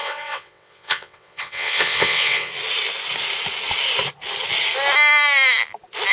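An old Furby's voice coming out distorted: a harsh static hiss with a few clicks, broken by short, high, warbling voice sounds near the start, around four and a half seconds in and again near the end. It is the sound of a malfunctioning Furby left unused for eight years.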